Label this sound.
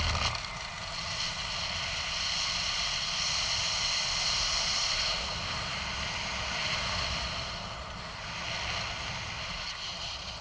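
wind noise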